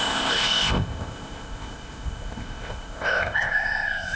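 A cordless drill spins up and drives a screw into a wooden board for about a second, its whine rising in pitch. About three seconds in comes a long animal cry that holds a steady pitch for more than a second.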